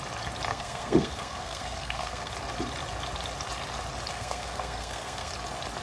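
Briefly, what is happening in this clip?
Sliced onions frying in oil in a pan: a steady sizzle with small crackles.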